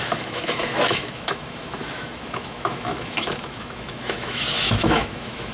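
Upper burr carrier of a Baratza Vario coffee grinder being lined up with its tabs and pressed into the housing by hand: scattered clicks and light knocks of the parts. There is a sharp click at the start and a louder cluster of knocks near the end.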